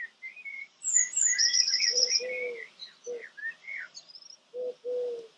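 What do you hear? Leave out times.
Birds singing in repeated phrases.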